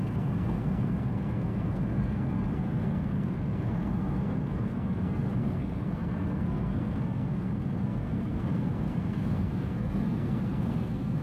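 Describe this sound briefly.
Steady cabin noise of a car cruising at highway speed: a constant low rumble of tyres, engine and wind heard from inside the vehicle.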